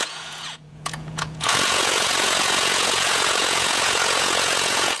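Cordless impact tool hammering at a 13 mm rocker arm bolt: a short run, a quieter steady whir of about a second and a half, then about three and a half seconds of loud, steady hammering that cuts off suddenly near the end.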